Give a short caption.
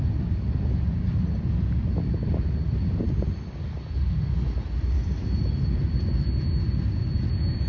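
Union Pacific manifest freight cars rolling past: a steady, loud rumble of steel wheels on the rails.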